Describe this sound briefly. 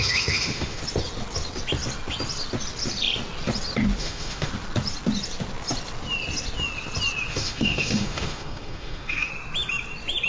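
Small birds chirping, in short runs of quick repeated high notes that come again and again.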